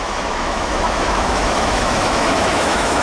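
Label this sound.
steam locomotive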